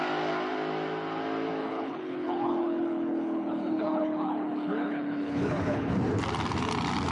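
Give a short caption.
Pro Outlaw 632 drag-racing door cars, naturally aspirated 632-cubic-inch big-block V8s, running at full throttle on the strip.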